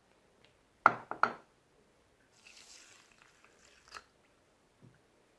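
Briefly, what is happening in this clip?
Dry short-grain rice poured from a cup into a ceramic bowl, a short hiss of grains.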